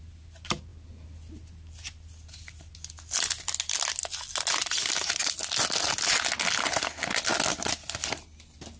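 Foil wrapper of an O-Pee-Chee Coast to Coast hockey card pack being torn open and crinkled by hand. The crackling starts about three seconds in and lasts about five seconds.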